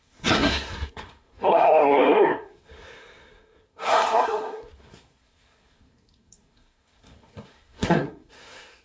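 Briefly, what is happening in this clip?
A man's fists thumping against a bathroom door in an angry outburst.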